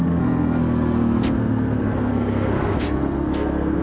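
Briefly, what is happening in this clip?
Suzuki LT-Z400 quad's single-cylinder four-stroke engine running under way on a dirt track, its pitch rising and falling a little with the throttle, over a steady rush of wind and a few sharp clicks.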